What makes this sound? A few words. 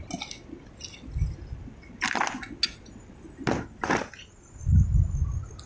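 soil handling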